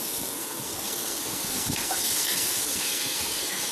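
Slices of raw green mango sizzling in hot oil in a kadai: a steady hiss, with a small knock about two seconds in. A wooden spatula starts stirring them near the end.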